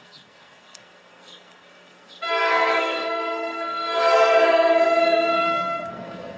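Approaching New Jersey Transit commuter train sounding its horn: a loud chord of several tones, one long blast beginning about two seconds in and held for about three and a half seconds, then a second blast starting just before the end.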